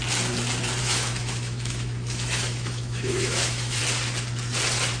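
Plastic packaging bag crinkling and rustling in repeated short bursts as a bagged tripod part is handled, over a steady low hum.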